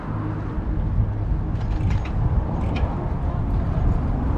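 Wind rushing over an action camera's microphone on a moving bicycle, a steady low rumble mixed with tyre noise on the path, with a few light clicks about two and three seconds in.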